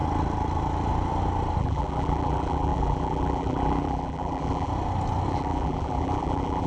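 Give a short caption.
Royal Enfield Himalayan's single-cylinder engine running under way on a dirt road, heard from the bike itself.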